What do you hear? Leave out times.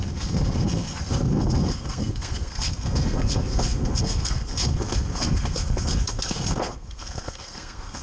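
Hoofbeats of a horse moving at speed over soft, wet turf, heard from the saddle, with wind rumbling on the microphone.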